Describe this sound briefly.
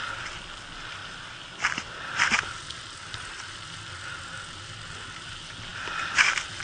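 Bicycle rolling along a rough, patched asphalt street: steady tyre and road noise broken by frequent irregular clicks and rattles as the bike goes over bumps.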